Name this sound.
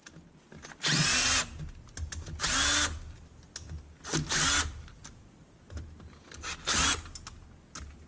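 cordless drill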